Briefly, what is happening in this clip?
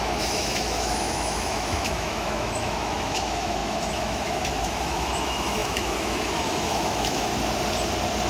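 Floodwater washing across the street and pavement while a city bus's engine runs as it pushes through the water, a steady rushing noise. A faint whine wavers up and down.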